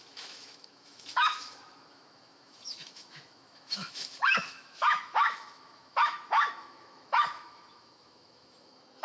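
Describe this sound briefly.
Mountain feist squirrel dog barking at the foot of a tree it is jumping up.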